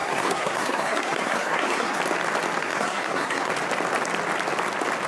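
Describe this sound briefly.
Large crowd applauding: a steady, dense clatter of many hands clapping.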